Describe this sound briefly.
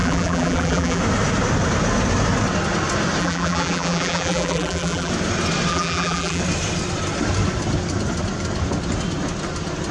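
Diesel engine of a Mitsubishi Fuso self-loader truck heard from inside the cab while driving, over steady road noise.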